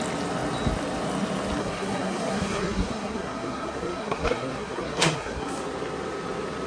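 Water pouring into a wok of clams, the pour ending about half a second in, followed by a steady hiss from the wok heating, with a couple of light clicks.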